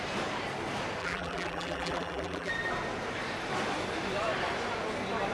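Steady engine noise from airliners taxiing close by, with a twin-engine turboprop passing with its propellers turning. People talk faintly in the background.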